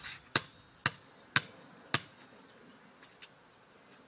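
A basketball bouncing four times on pavement, about two bounces a second, as it is dribbled before a free throw.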